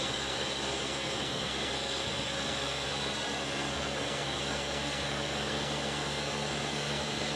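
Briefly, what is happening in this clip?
Ninja Professional Plus 1400-watt blender running steadily, blending milk, malted milk powder and ice cream into a chocolate malt: an even motor hum with a high tone over the rush of the churning liquid.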